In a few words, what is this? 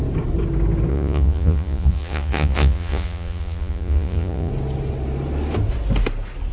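car engine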